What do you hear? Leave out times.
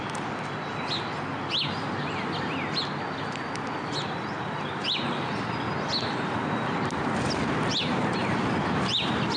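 House sparrows chirping.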